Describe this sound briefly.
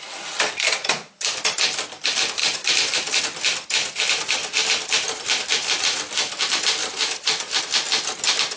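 Fast, continuous typing on a 1978 Sears Achiever (Brother JP-7) manual portable typewriter: a rapid run of keystroke clacks.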